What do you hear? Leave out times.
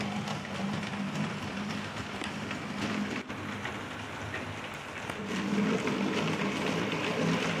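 OO gauge model Royal Scot locomotives hauling their trains along the layout track.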